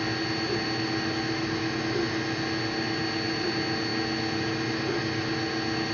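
Qidi Tech X-One 3D printer running: a steady whir with a constant hum and a high whine, the hum hitching briefly about every second and a half.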